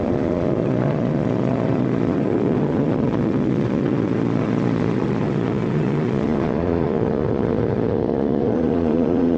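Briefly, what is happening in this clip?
Honda VT1100 Shadow Ace V-twin motorcycle engine running under way.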